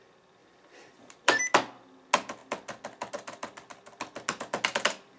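Keys on an IBM ThinkPad 600E laptop keyboard pressed rapidly over and over, a fast clatter of about nine clicks a second, after a couple of louder knocks about one and a half seconds in.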